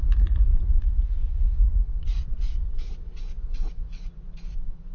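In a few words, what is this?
spray can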